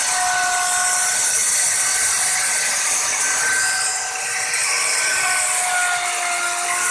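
Electric wood router running with its bit cutting a pattern into wood: a steady, loud hiss of cutting under a high motor whine whose pitch wavers slightly as the bit takes load.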